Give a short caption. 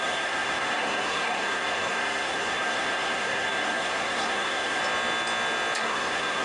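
An electric motor running steadily with a constant whine, with a few sharp clicks now and then.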